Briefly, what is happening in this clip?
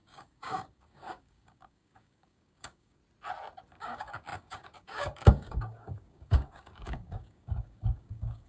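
Latex balloon being blown up by mouth.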